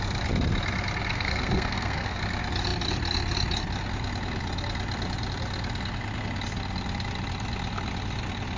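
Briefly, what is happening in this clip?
Kirloskar diesel engine of an L&T-Case backhoe loader running steadily at low revs as the machine moves slowly.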